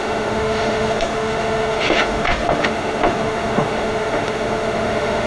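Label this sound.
machine hum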